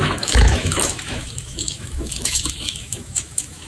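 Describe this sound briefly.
Close-up eating sounds: biting into and chewing a crispy fried chicken drumstick, with faint irregular crunches of the breading and wet chewing clicks.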